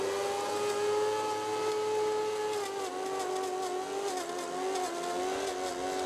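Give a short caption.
Small electric motors of a G-scale garden-railway rotary snowplough train whining steadily, the pitch rising and wavering.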